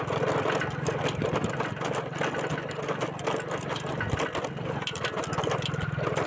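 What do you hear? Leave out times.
Motorcycle engine running steadily while the bike is ridden.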